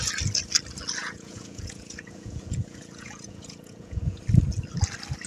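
Sea water lapping and splashing against the hull of a small outrigger fishing boat, with a few dull low thumps about four seconds in.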